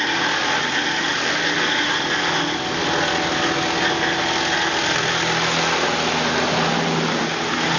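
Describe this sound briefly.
Meat bowl cutter running steadily with its bowl turning, as diced cheese is worked into the sausage meat.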